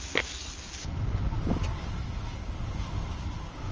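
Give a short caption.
Carne asada sizzling in a frying pan, a steady hiss.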